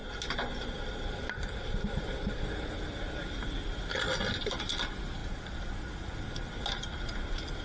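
Scattered sharp clicks and clinks over a steady background hum, with a denser run of clinking about four seconds in.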